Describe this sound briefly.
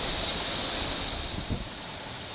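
Steady rushing noise of large industrial ventilation machinery with a thin high whine running through it, and a few low bumps.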